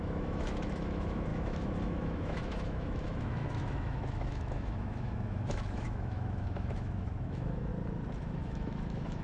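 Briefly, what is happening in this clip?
A motor vehicle engine running steadily, with scattered clicks and knocks.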